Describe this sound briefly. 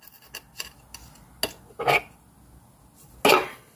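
Metal clicks and knocks as the crankcase side cover of a Predator 212 engine is fitted back onto the block.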